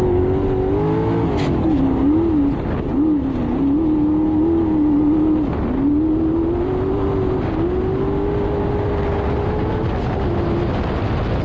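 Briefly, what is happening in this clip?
Off-road race car's engine heard on board at speed, revving up and down as it accelerates and backs off along a dirt track, over a steady rush of noise.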